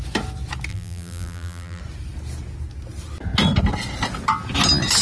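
Metal hand tools clinking and clattering against metal, a cluster of sharp clinks in the last two seconds after a few faint knocks over a low steady rumble.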